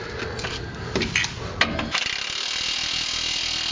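Clicks and scraping of metal parts being fitted, then about two seconds in a DeWalt cordless impact wrench starts up and runs steadily, driving a bolt into the strut's lower mount on the control arm.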